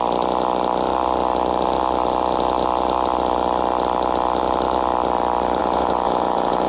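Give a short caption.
1970s Homelite two-stroke chainsaw running.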